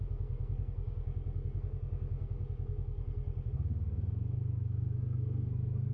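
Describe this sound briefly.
Side-by-side UTV engine idling with an even low pulsing.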